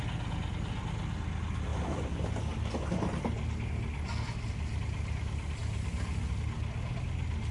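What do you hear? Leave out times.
Diesel engines of a Kubota mini excavator and a Wacker Neuson site dumper running steadily close by.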